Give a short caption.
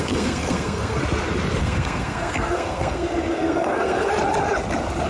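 Electric RC speedboats running on 6S batteries out on open water, their brushless motors a faint whine over wind and lapping waves.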